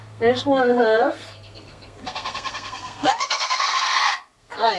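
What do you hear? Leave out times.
Nigerian Dwarf doe in labour crying out again and again, with wavering, drawn-out bleats as she strains through contractions. Harsh noisy bursts come between the calls.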